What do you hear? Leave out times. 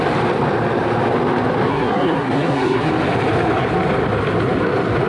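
Racing jet ski engine running hard across the water, a steady drone, with wind buffeting the microphone.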